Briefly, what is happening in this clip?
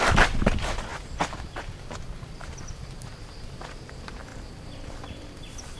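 Footsteps on a wet, leaf-strewn concrete path.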